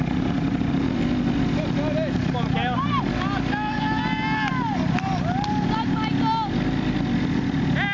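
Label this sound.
ATV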